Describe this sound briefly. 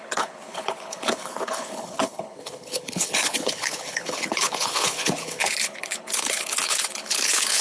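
Computer parts being handled and fitted during a PC build: irregular clicks, taps and knocks of metal and plastic components, with stretches of scraping and rustling.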